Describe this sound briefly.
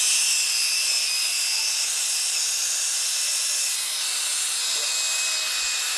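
Drill spinning a brass wire brush against an aluminium Reliant engine block, cleaning it: a steady high motor whine with the scratchy hiss of the brush on the metal.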